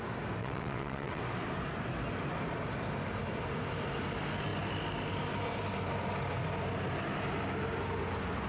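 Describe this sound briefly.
Road traffic passing close by in a steady stream: trucks, cars and motorcycles driving past with tyre noise and engine hum.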